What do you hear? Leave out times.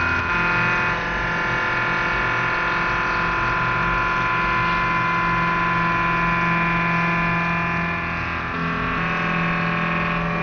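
CNC milling machine cutting a steel crankshaft.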